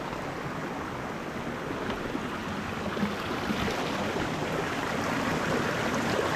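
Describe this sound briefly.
Small stream cascading over rocks, a steady rush of running water. A few dull knocks sound over it.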